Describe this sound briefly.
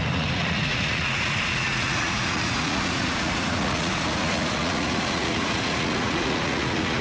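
Boeing 767 twin-engine jet airliner landing: engine whine falling in pitch as it comes in on approach and growing louder.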